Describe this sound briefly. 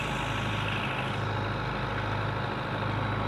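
Belarus 510 tractor's four-cylinder diesel engine running steadily under load while driving a wheat thresher, with a regular low throb and a steady whine.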